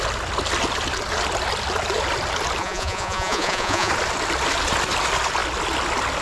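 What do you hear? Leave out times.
River current flowing and rushing steadily as an even hiss of water.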